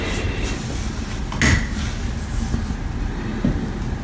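A quiet room with faint movement and handling noise, and one sharp click about one and a half seconds in.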